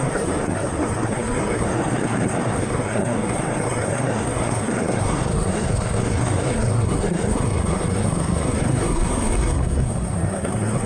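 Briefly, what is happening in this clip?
Helicopter engine and rotor noise heard from inside the cabin: a steady, loud rushing noise with a thin high whine over it.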